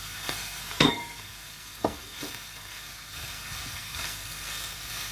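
Chicken, vegetables and cooked rice sizzling in a non-stick frying pan on a gas flame while a spatula scrapes and stirs them. There is a sharp, ringing clack about a second in and a smaller knock a second later.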